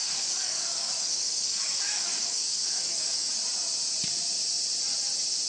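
Steady, high-pitched chirring of insects, a continuous drone with no breaks.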